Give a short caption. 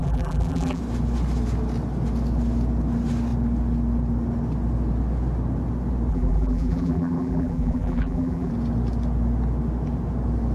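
Cabin noise of an N700 series Shinkansen running at speed, heard from inside the passenger car: a steady low rumble from the running gear and a steady hum that drops out briefly a couple of times.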